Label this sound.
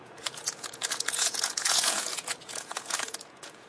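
pack wrapper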